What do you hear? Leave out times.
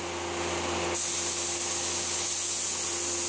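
Gravity-feed paint spray gun hissing as it lays the last coat of off-white paint on a cabinet door, in about four long passes with short breaks between them. A steady machine hum from the air supply runs underneath throughout.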